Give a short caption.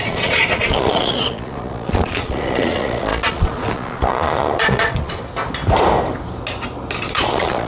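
Knife sawing through a mineral wool insulation batt, a dry rasping scrape.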